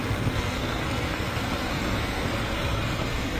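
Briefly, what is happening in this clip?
Storm wind and heavy breaking seas against a tanker ploughing through big waves: a loud, steady roar with a heavy low rumble.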